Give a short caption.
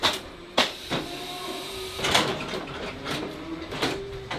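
A powered hoof-trimming crush being worked.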